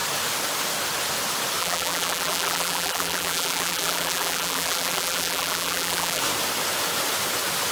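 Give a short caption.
Small forest waterfall pouring over rocks into a pool: a steady, unbroken rush of falling water, strongest in the high, hissing range.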